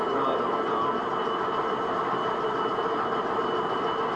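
Metalworking machine tool running steadily under power feed at a raised feed rate, taking a cut in metal, with a constant high-pitched whine over its running noise.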